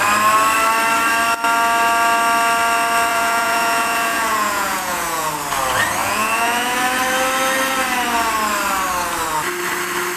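Electric mixer grinder running, blending watermelon chunks with sugar and mint into juice: a loud motor whine that dips in pitch about four and a half to five and a half seconds in and climbs back, then slowly sags before cutting off suddenly near the end.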